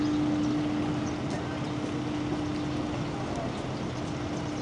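Steady outdoor background noise with a single steady hum that fades out about three and a half seconds in.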